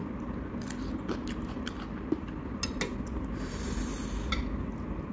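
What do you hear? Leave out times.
Close-miked chewing and biting of instant ramen noodles, with many small wet mouth clicks.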